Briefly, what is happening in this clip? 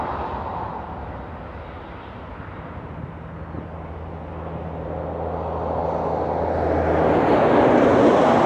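CityJet Avro RJ85's four turbofan engines running up and pushing the jet down the runway on its takeoff roll.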